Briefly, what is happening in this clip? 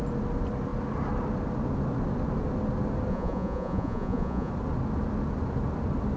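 Steady low engine and tyre rumble inside a moving car's cabin, picked up by a dashcam.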